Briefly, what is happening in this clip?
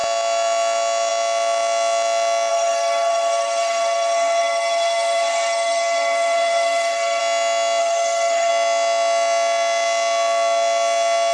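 Federal Signal 2T22 dual-tone electromechanical siren sounding a steady, loud alert, its two close pitches held together at full speed with no rise or fall.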